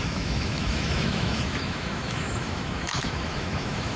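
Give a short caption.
Low, steady wind rumble on the microphone.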